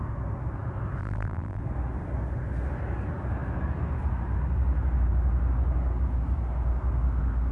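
Low, steady outdoor rumble that grows louder about halfway through.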